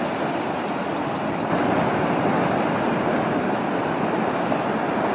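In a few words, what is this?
wind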